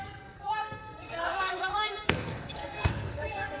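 Volleyball being played in a gym: two sharp ball contacts about three-quarters of a second apart, a little past halfway through, with players' voices calling across the court.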